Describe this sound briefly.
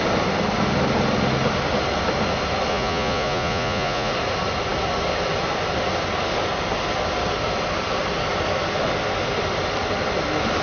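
Overhead electric boat hoist running steadily as it winches a cabin cruiser up out of the water in slings: a continuous mechanical drone with a thin high whine.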